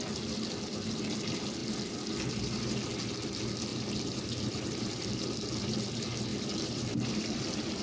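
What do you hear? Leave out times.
Cooking oil poured from a plastic bottle into an enamelled cast-iron skillet, a faint steady pour.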